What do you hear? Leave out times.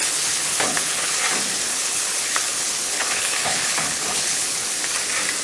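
Fish sizzling in olive oil in a hot grill pan: a steady frying hiss.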